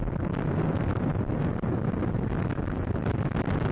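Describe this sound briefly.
Motorcycle riding steadily at road speed: loud wind buffeting on the microphone over the engine and road noise.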